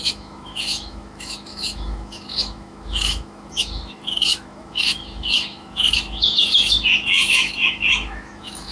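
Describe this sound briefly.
Small birds chirping and twittering.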